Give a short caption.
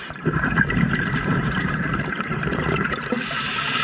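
A scuba diver breathing through a regulator underwater.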